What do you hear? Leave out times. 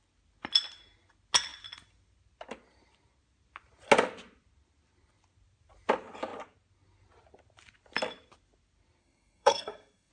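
Steel sledgehammer head clanking and knocking, about ten separate strikes with gaps between them, several with a short metallic ring, as the hammer is handled and stood on a scale.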